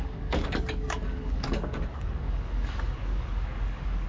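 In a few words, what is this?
trailer door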